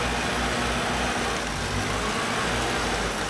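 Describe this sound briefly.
A motor vehicle's engine running steadily under a constant hiss of noise.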